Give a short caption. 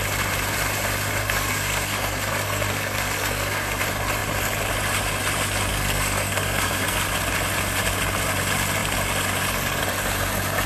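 Mitsubishi diesel engine running steadily, driving a river sand-suction pump, with the even rush of sand slurry pouring from the discharge pipe.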